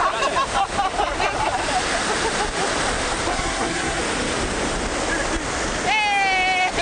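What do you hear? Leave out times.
Steady surf and wind on the microphone.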